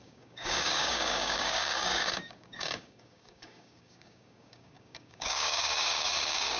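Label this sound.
cordless ratchet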